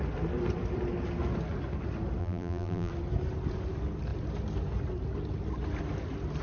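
Steady outdoor rumble of wind and bay water, with small waves lapping. Through it runs the faint, slightly wavering drone of a motorboat's engine as it passes across the bay.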